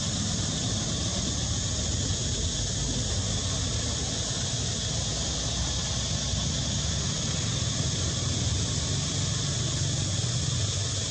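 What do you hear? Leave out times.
Steady insect chorus, a constant high shrill that does not change, with a low steady hum underneath.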